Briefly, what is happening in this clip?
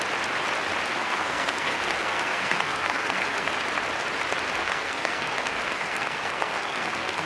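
Large arena audience applauding steadily.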